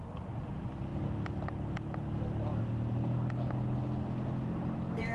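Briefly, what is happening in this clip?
A motor vehicle's engine running close by.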